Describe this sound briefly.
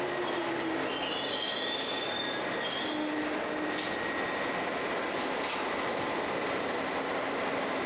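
New York City Subway R62 train pulling into an underground station, with a steady rumble of steel wheels on rail.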